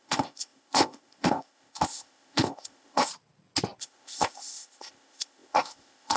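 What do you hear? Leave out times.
Rubber stamp on a clear mounting block being inked on an ink pad and pressed again and again onto paper.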